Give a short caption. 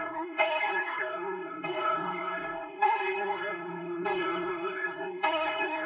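The 984 kg Jézus Szíve great bell, bronze, cast by László Szlezák in 1927 and pitched on E, swinging on its raised yoke under a linear motor and ringing. After a first stroke that dies away.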